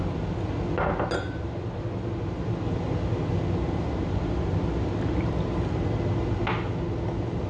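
Juice being poured from drinking glasses into glass measuring jugs, with a few sharp clinks of glass against glass near the start and one more near the end.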